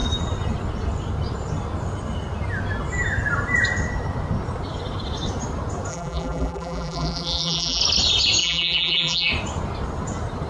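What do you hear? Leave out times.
Wild animal calls.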